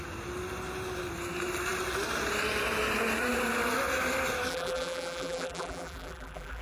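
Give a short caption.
Radio-controlled jet boat's brushless electric motors (4300kV inrunners) driving twin water-jet drives, whining with a pitch that rises and falls with the throttle.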